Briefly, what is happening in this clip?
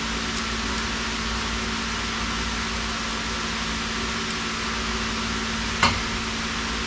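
Steady background machine hum with a few level tones, like a running fan.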